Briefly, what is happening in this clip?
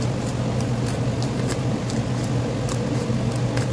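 Scissors snipping through green chili peppers.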